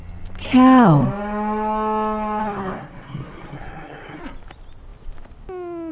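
A cow mooing: one long, steady low moo followed by a shorter, weaker second moo. Near the end a kitten starts a long meow that falls in pitch.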